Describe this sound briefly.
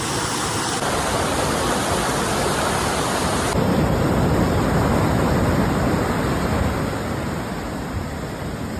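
Steady rush of a waterfall pouring over rocks into a pool.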